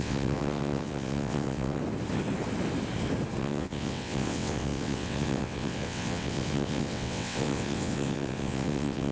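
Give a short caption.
Farm tractor engine running steadily, heard as a dense, even mechanical noise with no breaks.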